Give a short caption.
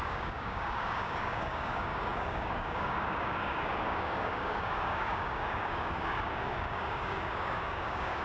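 Boeing RC-135W Rivet Joint's four CFM F108 turbofan engines running at taxi power as the jet taxis: a steady jet noise with a deep rumble underneath.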